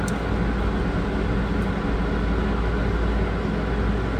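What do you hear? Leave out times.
Steady low hum and rumble, like a running fan or motor, with a few faint ticks now and then.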